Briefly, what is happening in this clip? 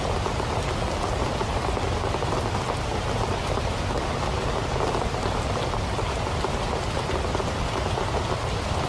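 Steady rain, an even hiss with faint ticks of single drops.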